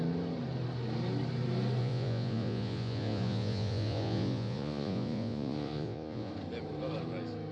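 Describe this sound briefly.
Demolition derby cars' engines revving hard.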